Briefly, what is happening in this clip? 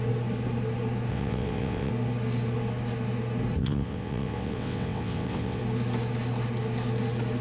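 Steady electric hum of commercial kitchen equipment, a fan-driven cabinet smoker and ventilation, under the handling of a smoked brisket: two sharp knocks.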